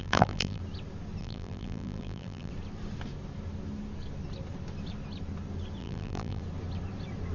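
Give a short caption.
Vehicle engine idling steadily.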